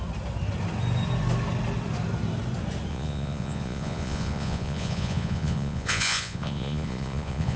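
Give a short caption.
Street traffic.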